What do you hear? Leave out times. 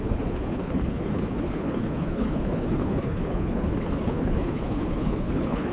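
Ocean surf breaking steadily on a sandy beach, a continuous wash of waves that swells and eases, with wind rumbling on the microphone.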